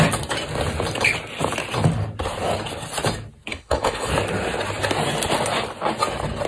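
Cardboard action-figure box being handled and opened: the end flap lifted and the inner packaging worked out, with scattered light taps, scrapes and rustles of card and paper.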